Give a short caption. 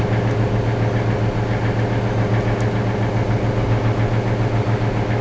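A steady low machine hum, with a few light metal clicks as a bolt, nut and washer are handled at a battery terminal clamp.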